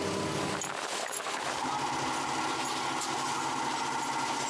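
Small workshop machinery running steadily. About one and a half seconds in, the sound changes to a steadier high-pitched hum with a fast, fine rattle.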